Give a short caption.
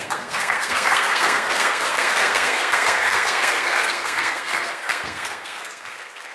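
Audience applauding.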